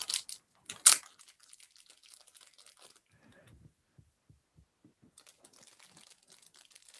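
Small wrapper of a collectible pin crinkling as it is opened by hand: a few light crackles, one sharper crinkle about half a second in, then faint scattered rustling near the end.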